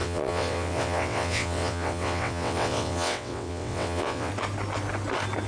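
Close-miked chewing of a full mouthful of food: wet mouth clicks and crunches, with one sharp crunch a little past two and a half seconds in.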